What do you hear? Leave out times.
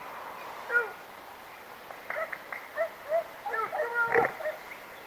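Hunting dogs giving tongue.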